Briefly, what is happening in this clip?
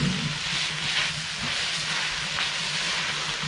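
Chopped meat with onion and tomato frying and sizzling steadily in a steel plow-disc pan over a wood fire.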